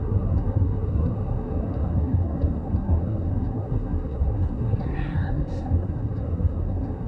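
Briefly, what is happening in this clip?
Cabin road noise of a Chrysler Pacifica minivan driving at road speed: a steady low rumble of tyres and drivetrain.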